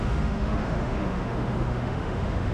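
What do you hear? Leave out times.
Steady city street traffic noise: vehicle engines running, with road noise.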